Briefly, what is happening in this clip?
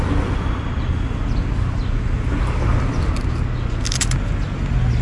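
Steady low hum of vehicle engines and street traffic.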